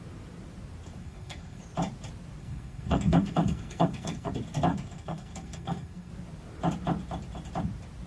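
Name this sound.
rabbits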